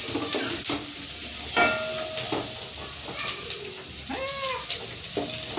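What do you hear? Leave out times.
Chopped beef tripe (matumbo) sizzling as it dry-fries in a pot. A wooden spoon stirs it, scraping and knocking against the pot in irregular strokes.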